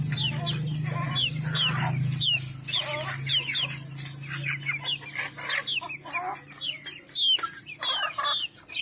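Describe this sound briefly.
A flock of hens clucking as they peck at food.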